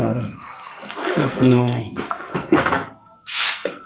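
Voices talking quietly, with a brief hiss a little before the end.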